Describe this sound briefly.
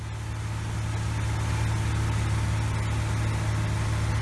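Cessna 180's six-cylinder Continental O-470 engine and propeller droning steadily inside the cockpit in flight, a constant low hum.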